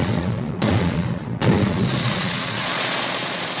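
A dense, continuous barrage of fireworks: a loud, unbroken rush of blasts and crackle that starts suddenly and holds steady, with brief dips just before one and two seconds in.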